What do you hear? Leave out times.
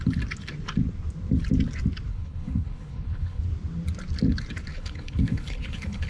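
Raccoon eating a soft mash of potatoes and asparagus from a glass bowl, with irregular wet chewing and lapping sounds.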